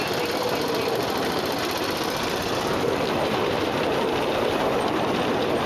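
Small 6-horsepower gasoline engine of a bamboo train (norry) running steadily under load while the platform rolls along the rails.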